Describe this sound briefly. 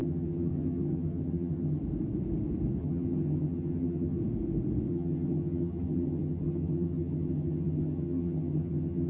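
Cabin noise of a Boeing 737-800 in flight: a steady low rumble of engines and airflow heard from a passenger seat.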